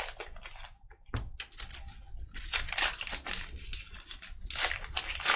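Baseball card pack wrapper being torn open and crinkled: a run of short, irregular rips and rustles, with a brief pause about a second in.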